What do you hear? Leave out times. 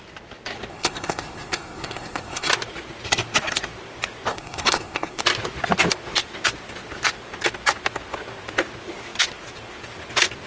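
Plastic snap clips of a Dell Inspiron 3521 laptop's screen bezel clicking into place as the bezel is pressed onto the display lid.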